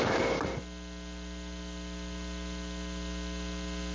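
Brief studio room sound ending in one sharp click, then the programme audio cuts out abruptly under a second in, leaving a faint steady electrical mains hum from the broadcast or recording chain.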